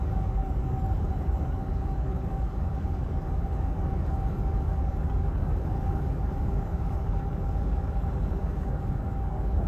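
Steady road noise heard from inside a vehicle cruising on a highway over wet pavement: a constant low rumble of engine and tyres with a faint steady hum over it.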